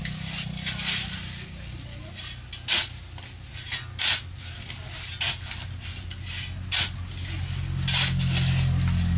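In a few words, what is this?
shovel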